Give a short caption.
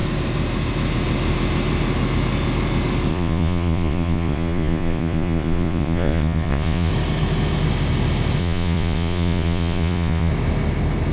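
Engine of heavy construction machinery running steadily at a low drone.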